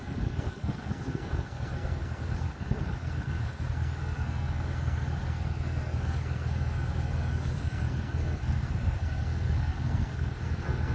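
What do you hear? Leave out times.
Steady low drone of marine diesel engines from tugboats working alongside a large tanker.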